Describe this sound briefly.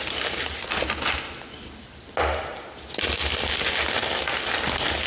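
Reformed gym chalk blocks, shaped like smooth stones, crushed by hand: a dry crunching and crumbling with sharp cracks as the blocks break apart into powder. It comes in three long bouts separated by short quieter pauses.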